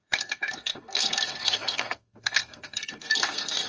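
Small rocks clinking and clattering as they are handled and dropped into the feed hole of a homemade angle-grinder rock crusher, before the grinder is switched on. An irregular run of knocks and rattles with two short pauses.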